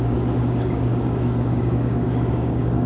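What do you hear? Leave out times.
Steady low hum of room machinery, with faint swishing as a pH meter is stirred in a bucket of wastewater.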